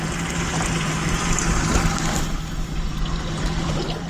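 Water lapping and sloshing against a boat's hull, rising and falling, over a steady low hum.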